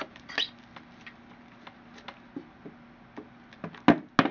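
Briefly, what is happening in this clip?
A utensil scraping and clicking against a bowl while stirring thick homemade slime.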